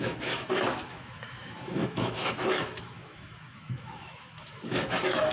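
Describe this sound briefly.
Large kitchen knife slicing raw pork on a cutting board: four bouts of rasping, sawing strokes through the meat, each ending in a sharp knock of the blade on the board.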